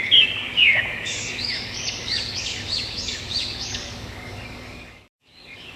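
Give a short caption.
Small birds chirping and singing together: dense clusters of quick rising and falling chirps.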